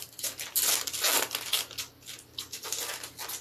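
Foil wrapper of a Topps baseball card pack being torn open and crinkled in the hands. It comes as several rustling bursts, loudest a little under one and a half seconds in, then trails off into softer handling.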